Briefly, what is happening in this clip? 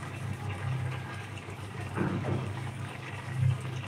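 Thick egg curry gravy simmering in a pan, bubbling and plopping unevenly, with a few louder plops.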